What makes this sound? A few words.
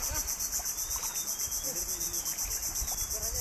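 insects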